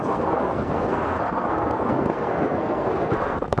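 Steady rush of airflow buffeting the microphone of a camera on a paraglider in flight. A voice says a word near the end.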